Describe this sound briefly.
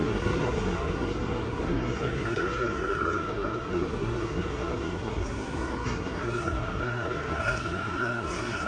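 Bombardier R179 subway train pulling into a station and slowing to a stop.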